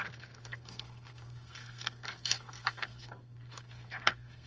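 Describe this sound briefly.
A thin sheet of gold transfer foil being handled and laid over cardstock, crinkling and rustling in small, irregular crackles.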